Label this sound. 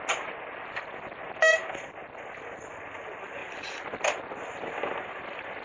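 wind and sea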